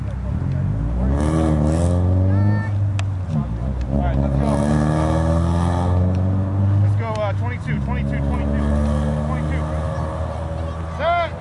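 Players' voices calling out across an open field during a pickup football play, several long drawn-out calls in the middle and a short shout near the end, over a steady low rumble.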